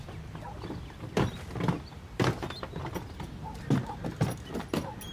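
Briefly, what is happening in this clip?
A door and footsteps: a series of sharp knocks and thuds.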